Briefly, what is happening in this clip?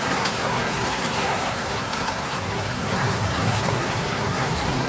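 Heavy rain falling steadily.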